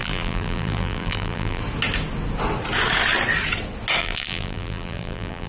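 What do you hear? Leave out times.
Stainless steel steamer plates clinking against each other as a stacked steamer stand is taken apart and a plate is lifted out.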